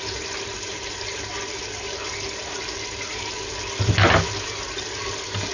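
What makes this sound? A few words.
baking tray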